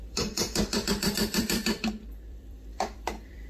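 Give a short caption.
Metal spoon clicking rapidly against an enamelled cooking pot as miso is stirred into the soup.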